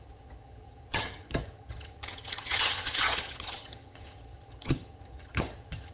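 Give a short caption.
Football trading-card packs being torn open and their wrappers crinkled, with a few sharp clicks in between.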